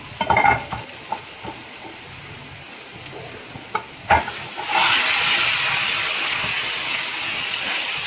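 A plate clatters against a nonstick frying pan a few times about half a second in, with a sharp knock about halfway through. Then an egg omelet sizzles loudly in ghee as its raw top side goes down onto the hot pan, the sizzle steady and slowly fading.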